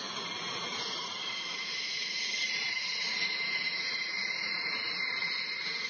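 Twin jet engines of an F-15K Slam Eagle running on the ground at idle: a steady roar with a high, steady whine over it.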